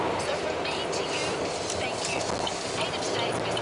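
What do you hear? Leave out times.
Steady road noise inside a moving car's cabin at motorway speed.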